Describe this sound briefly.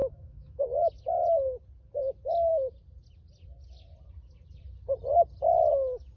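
Spotted dove cooing over and over in short phrases of two to four low coos with brief pauses between: a decoy dove calling to lure wild doves down to a trap. Faint small-bird chirps sound higher up.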